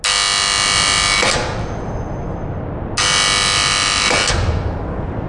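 An electric buzzer sounding in two harsh buzzes, each about a second long and cut off by a sharp click, the second starting about two and a half seconds in.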